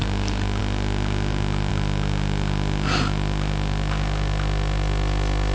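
Steady electrical mains hum with no speech, and a brief faint rustle-like noise about two and a half seconds in.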